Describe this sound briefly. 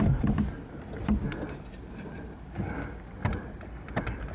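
Scattered clicks and knocks from handling a car navigation radio as it is slid out of its dashboard slot: the unit's metal case and the plastic trim knocking and rattling.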